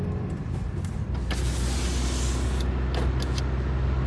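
Car's electric side window whirring down for just over a second, about one and a half seconds in. After that, steady road and wind rumble comes in louder through the open window.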